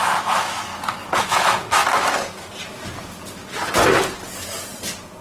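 Kitchen handling noises on a stone worktop. A baking mat rustles as it is pulled away, a wire cooling rack clatters as it is set down, and a single sharper knock comes about three and a half seconds in.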